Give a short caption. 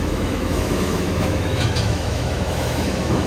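Hydraulic leather cutting press (clicker press) running.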